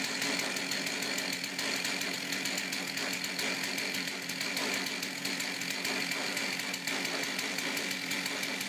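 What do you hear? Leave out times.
Stihl two-stroke chainsaw running steadily at a constant speed, with no revving.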